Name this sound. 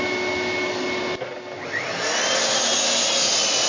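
mitre saw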